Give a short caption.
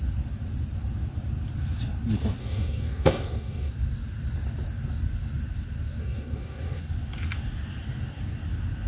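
Steady high-pitched chorus of night insects over a continuous low rumble, with a few short faint clicks scattered through.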